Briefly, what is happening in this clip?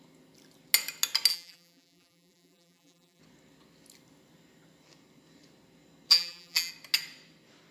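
A metal spoon clinking against a glass bowl of sweet corn.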